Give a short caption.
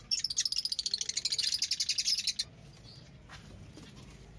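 Lovebirds calling in an aviary: short, sharp, shrill chirps scattered throughout.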